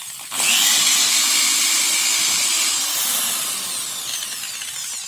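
JLD 5-inch electric car polisher running with its foam pad on: its motor dips for a moment, then spins back up with a rising whine about half a second in, and runs on, slowly getting quieter toward the end.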